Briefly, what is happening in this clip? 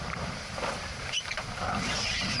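Wind buffeting the microphone and water rushing past the hull of a small sailing yacht.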